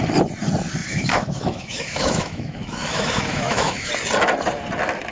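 Radio-controlled monster truck driving over a dirt track and jumping ramps, with people talking in the background.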